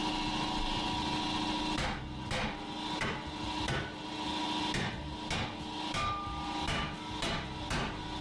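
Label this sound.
hammer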